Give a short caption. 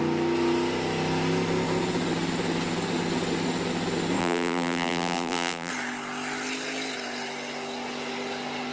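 Drag-racing car engines at the strip. An engine revs with its pitch rising and falling.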